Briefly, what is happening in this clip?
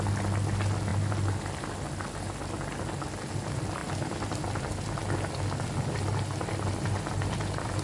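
A pot of fish and vegetable soup boiling hard, bubbling and popping throughout.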